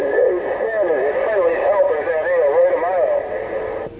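A distant station's voice coming in over a Stryker SR-955HP radio's speaker: continuous, muffled and unintelligible, with the thin, narrow sound of a radio and faint steady whistle tones underneath. The transmission cuts off abruptly at the end.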